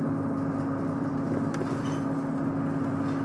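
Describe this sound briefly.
Route bus diesel engine and road noise heard from inside the cabin as the bus cruises: a steady droning engine note over tyre noise.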